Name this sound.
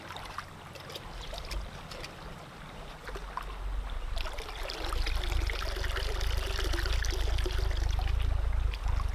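pouring water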